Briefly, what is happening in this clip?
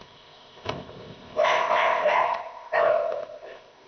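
Dog barking repeatedly in quick runs of two or three barks.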